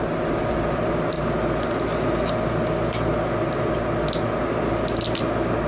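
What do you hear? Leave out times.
Scattered small clicks and taps as fingers handle a display ribbon-cable connector against the back of a thin laptop LCD panel, over a steady low hum.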